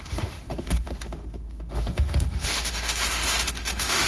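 Handling noise as shoes are taken out of a cardboard shoebox: scattered light knocks and dull thumps, then a steady rustle from about two and a half seconds in.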